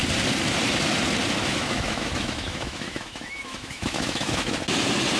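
Large plastic tarpaulin rustling and crackling as it is dragged and spread over grass, easing off in the middle and loud again near the end.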